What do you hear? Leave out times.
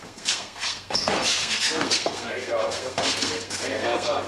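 Onlookers talking and calling out over an amateur boxing spar, with scattered short sharp knocks of padded gloves landing.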